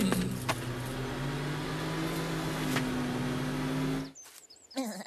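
Electric kitchen appliance starting with a short beep, then running with a steady hum for about four seconds before cutting off abruptly. A brief vocal murmur follows near the end.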